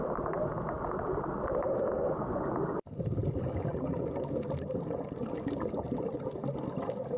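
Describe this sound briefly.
Underwater ambience picked up by the camera: a steady muffled water rush with scattered sharp clicks and occasional short bursts of bubbling.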